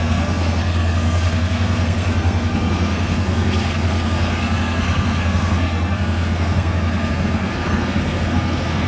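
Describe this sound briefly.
A WDP-4 (EMD GT46PAC) diesel-electric locomotive's turbocharged two-stroke engine runs under load with a steady low rumble as it pulls its passenger train past, and the coaches' wheels roll along the track.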